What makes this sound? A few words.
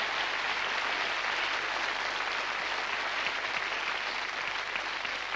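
audience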